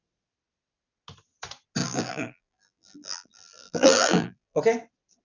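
A person clearing their throat and coughing, in short separate bursts with brief voice sounds between them, after about a second of silence. The loudest burst comes about three and a half seconds in.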